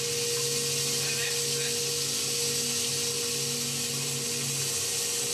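Stationary woodworking belt sander running steadily: a constant hum with a broad hiss over it.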